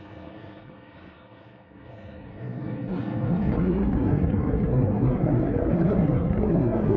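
Rocket launch: the engines start with a rushing noise that, about two seconds in, swells into a loud, deep, steady rumble as the rocket lifts off.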